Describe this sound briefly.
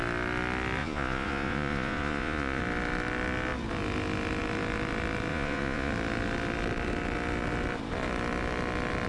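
Suzuki DR-Z400SM's single-cylinder four-stroke engine through an FMF PowerCore 4 exhaust, under way on the road. It holds a steady pitch.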